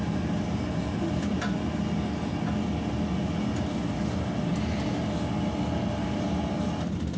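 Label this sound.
hospital bed motor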